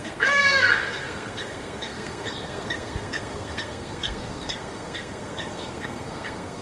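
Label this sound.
air rifle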